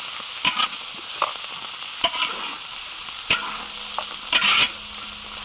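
Beef slices and chili paste frying in a large wok: a steady sizzle, with a metal ladle scraping and knocking against the wok several times as the food is stirred, loudest about four and a half seconds in.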